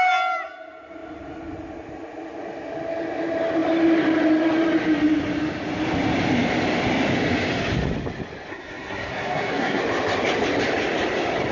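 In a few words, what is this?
freight train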